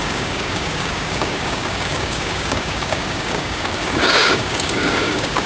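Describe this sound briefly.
Steady rain falling in a thunderstorm.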